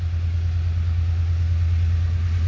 Fongshan, Kaohsiung - Beside the railroad